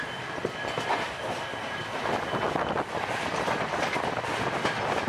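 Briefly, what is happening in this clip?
Express train's coach wheels clattering over rail joints and points at speed, heard at an open coach door with the rush of passing air; irregular sharp clacks throughout.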